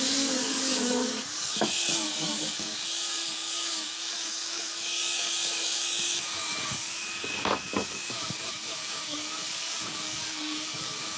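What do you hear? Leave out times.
Electric woodworking power tool running with a steady whine.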